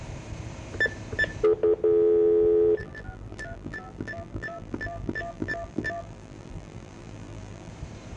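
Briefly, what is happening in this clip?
Telephone line audio: line hiss, two short beeps.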